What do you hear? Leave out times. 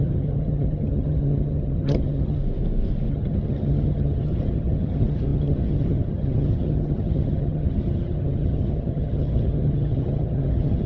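Car engine and road noise heard from inside the cabin as the car pulls away from a stop and gathers speed. It is a steady low rumble with engine tones that change pitch several times.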